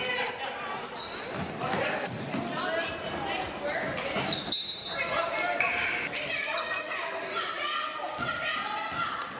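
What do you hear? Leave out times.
Basketball dribbled and bouncing on a hardwood gym floor during a game, with voices calling out throughout, all echoing in a large gymnasium.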